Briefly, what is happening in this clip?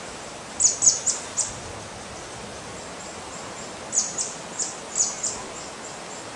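Afternoon tropical mountainside ambience.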